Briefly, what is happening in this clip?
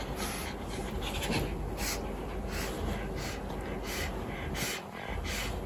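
A pug and a Shih Tzu play-wrestling on a bed: short, irregular breaths and snuffles, with the bed covers rustling.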